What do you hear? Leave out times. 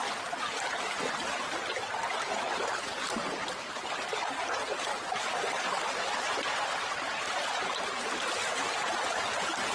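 Water trickling and lapping, a steady gentle wash with small swells and light splashes.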